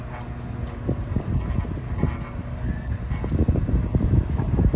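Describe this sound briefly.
Wind buffeting the microphone in a gusty low rumble.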